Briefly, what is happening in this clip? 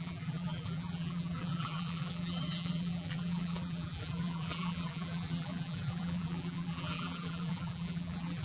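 A steady, unbroken high-pitched chorus of insects.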